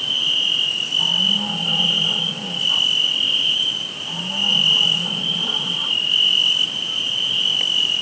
Primary School, Pokrovka, Mykolaivska oblast, Ukraina - Roaring cow at night
Roaring cow at night
Suavas Lewy
Pokrovka, Mykolaivska oblast, Ukraine, 28 August 2015